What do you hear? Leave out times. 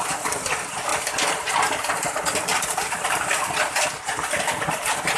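Hailstorm: hailstones pelting the asphalt road and surrounding surfaces, a dense, irregular clatter of sharp ticks over a steady hiss.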